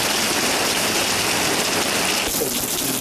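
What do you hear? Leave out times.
Rain falling hard on pavement and puddles.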